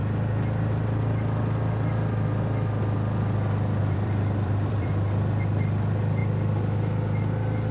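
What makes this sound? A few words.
vehicle engine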